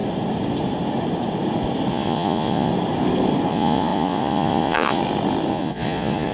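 Steady road and traffic noise heard from a moving bicycle, with one sharp knock about five seconds in.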